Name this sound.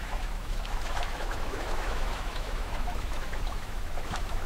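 background hiss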